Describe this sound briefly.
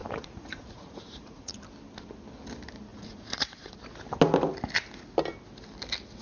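A whole lemon being peeled by hand close to the microphone: the rind tears and snaps away from the fruit in many short, sharp crackles.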